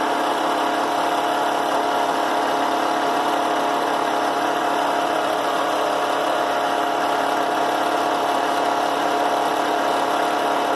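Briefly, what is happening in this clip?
A cheap drill press, set up as a grinder for sharpening a carbide end mill, running steadily. Its motor gives an even hum with a constant whine.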